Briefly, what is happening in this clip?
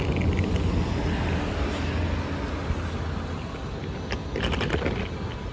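Hard-shell rolling suitcase's wheels rumbling steadily over granite paving tiles.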